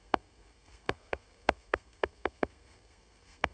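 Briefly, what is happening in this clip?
Stylus tip clicking on an iPad's glass screen while handwriting a word.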